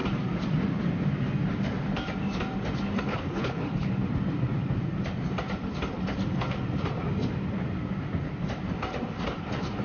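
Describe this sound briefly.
Steam locomotive No. 75029, a BR Standard Class 4 4-6-0, working a passenger train past at close range.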